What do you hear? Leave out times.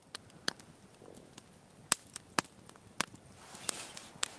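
Wood fire crackling: burning logs give off sharp, irregular pops and snaps over a low, steady hiss.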